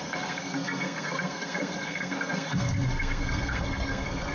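Kingfish steaks frying in oil in a covered pan: a steady sizzle with scattered small crackles. A low rumble joins a little over halfway in.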